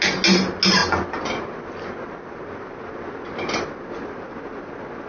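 A long metal ladle clanking against the side of a metal kadhai while noodles in water are stirred: four quick knocks in the first second and a half, then one more nearly four seconds in.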